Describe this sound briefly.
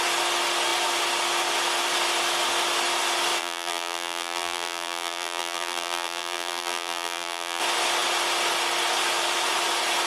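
Bench-top table saw running steadily on one pitch while timber is ripped to width.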